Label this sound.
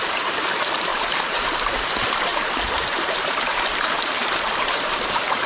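stream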